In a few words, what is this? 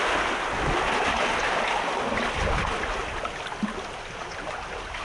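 waves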